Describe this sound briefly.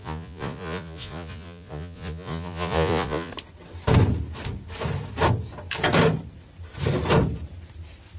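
Plastic Bluetooth speaker casing being handled and fitted back together.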